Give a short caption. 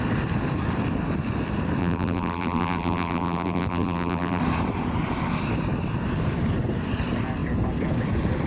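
Bell 407 helicopter with a Rolls-Royce turboshaft engine in flight, its main rotor and turbine making a loud, steady drone.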